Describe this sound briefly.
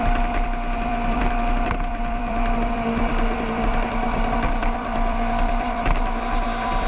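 Vehicle engine running at sustained revs.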